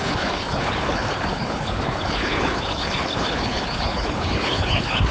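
Small songbirds singing: a high, fast run of short repeated notes through the first half, then another quick trill, over a steady outdoor hiss, with a few low thumps near the end.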